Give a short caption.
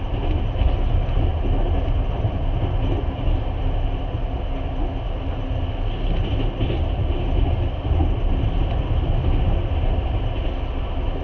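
Passenger train running on the line, a steady rumble and rushing noise of wheels and carriage heard from inside the car through the window glass.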